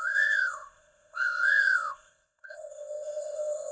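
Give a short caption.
A boy's voice imitating a dog howling: two short high calls that rise and fall.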